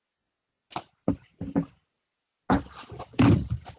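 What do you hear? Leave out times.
Computer keyboard keys being pressed as a line of code is deleted.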